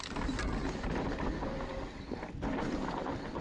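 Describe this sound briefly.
Mountain e-bike ridden down a rough dirt trail: steady tyre noise over the ground, broken by frequent sharp knocks and rattles from the bike over bumps.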